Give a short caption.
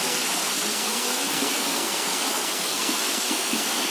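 Small waterfall spilling over rock ledges into a shallow pool: a steady rush and splash of falling water.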